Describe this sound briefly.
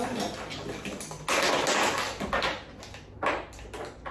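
Plastic makeup containers and tools clattering and rattling as they are rummaged through in a plastic storage box, in irregular bursts.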